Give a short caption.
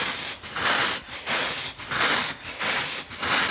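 Fowler steam roller's engine running with steam jetting from its cylinder drain cocks.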